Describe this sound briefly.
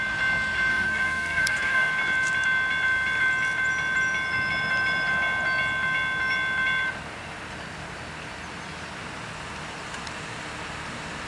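A CSX GE ET44AH diesel locomotive running light rumbles past at low speed.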